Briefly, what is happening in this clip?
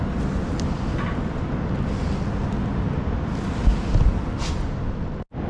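Steady machine hum over a constant noise.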